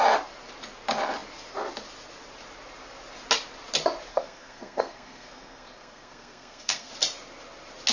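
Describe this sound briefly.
Irregular sharp clicks and taps, single and in small clusters, from a pet carrion crow moving about on its perch: claws and bill on a metal tray and a wooden board.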